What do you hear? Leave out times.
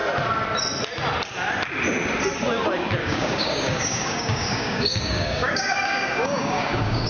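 A basketball being dribbled on a hardwood gym floor, with sneakers squeaking and indistinct voices echoing in the gym.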